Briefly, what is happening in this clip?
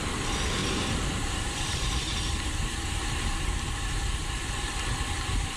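Steady wind rumble on the camera microphone and tyre-on-road noise from a road bicycle ridden at speed.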